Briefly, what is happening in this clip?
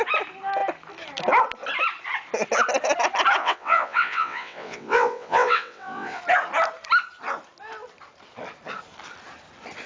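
Several dogs barking, yipping and growling in rough play-fighting.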